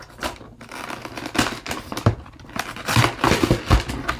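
Toy blind-pack packaging being torn open and crinkled by hand: an irregular run of crackles and sharp rips, loudest about two and a half seconds in.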